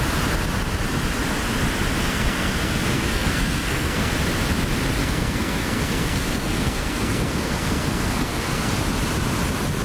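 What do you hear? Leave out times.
Ocean waves breaking and surf washing in, a steady rush, with wind rumbling on the microphone.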